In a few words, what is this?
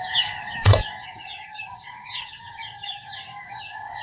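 bird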